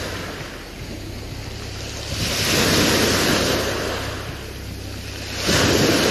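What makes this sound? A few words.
rushing noise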